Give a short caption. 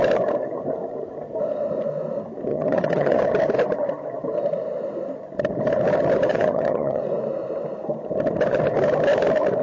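A diver breathing through a scuba regulator underwater.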